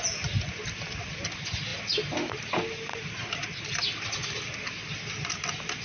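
Light metal clicks of a feeler gauge and hand tool against the valve rocker arms of a Mitsubishi 4G13 engine during valve clearance adjustment, with a few sharper clicks about five and a half seconds in. Birds chirp faintly in the background.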